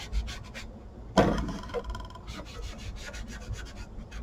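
Sheets of craft paper rustling and rubbing as hands fold and handle journal pages. There is a run of short rustles, with one sharper, louder one about one and a half seconds in.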